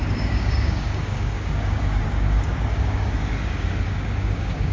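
City street traffic: buses and cars running past, a steady low rumble.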